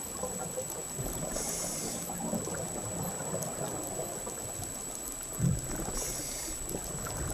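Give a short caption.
Underwater sound of a scuba diver breathing through a regulator: a short hiss on each inhale.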